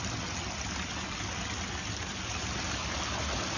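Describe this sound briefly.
River Lugg water rushing and splashing over mossy rocks, heard with the phone held right over the surface: a loud, steady rush of noise.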